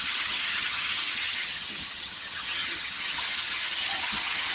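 Handheld shower head spraying a steady hiss of water onto a chow chow's thick coat, rinsing mud out of the fur.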